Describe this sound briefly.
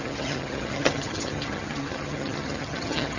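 Water splashing and sloshing as a hooked crucian carp struggles at the surface and is scooped into a landing net.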